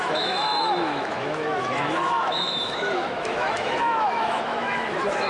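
Many voices shouting and calling over one another in a large hall: the crowd and coaches during a wrestling bout. Three brief high squeaks cut through the shouting.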